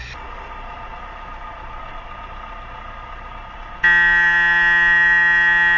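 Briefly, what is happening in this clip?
Motorcycle engine and traffic heard from a helmet camera.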